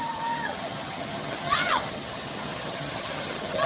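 A fast, swollen stream rushing steadily over a rock ledge in a small cascade. People's voices shout over it: a long held call at the start and a short rising-then-falling yell about two seconds in.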